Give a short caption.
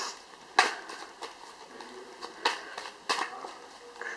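Tarot cards being shuffled and drawn by hand, giving a run of irregular sharp snaps and taps of card stock.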